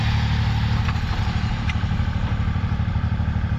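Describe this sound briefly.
An engine running steadily at idle. Over it, a high whine holds for a moment.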